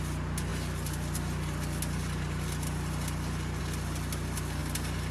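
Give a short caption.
Electric arc welding on the steel underbody of a bus: a steady sputtering crackle over a low hum.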